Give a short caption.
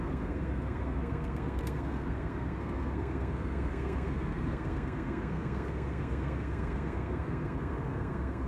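Steady roar of an airliner cabin in flight: jet engine and airflow noise heard from inside.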